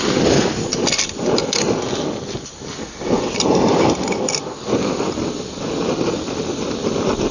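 Small gas canister stove burner running with a steady hiss. A 750 ml titanium pot clinks and scrapes several times as its handles are moved and it is set on the burner, a few clinks about a second in and more around four seconds in.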